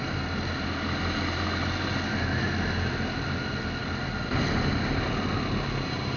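Engine drone and road noise of a moving vehicle, heard from on board. The sound turns suddenly louder about four seconds in.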